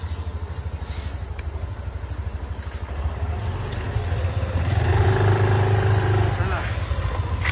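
Yamaha NMAX scooter's single-cylinder engine running at low speed as it rides up close. It grows louder for a second or two about four and a half seconds in, with a steady hum over the firing pulse.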